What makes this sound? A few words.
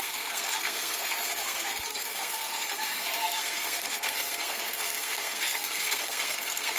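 welding arc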